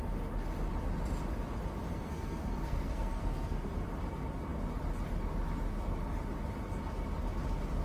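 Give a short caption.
Steady low rumble with a faint steady hum above it.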